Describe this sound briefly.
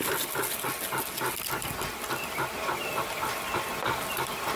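Leopard and porcupine scuffling.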